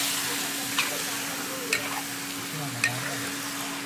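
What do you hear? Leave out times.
Sliced pork belly sizzling as it is stir-fried in a wok.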